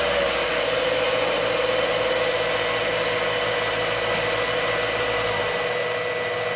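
Steady motor hum with a whine from a 12-volt fluid transfer pump, over a 2015 Subaru Forester's 2.5-litre engine idling, while old CVT fluid streams from the cooler line into a plastic container. A low rumble sits under the hum and fades about five and a half seconds in.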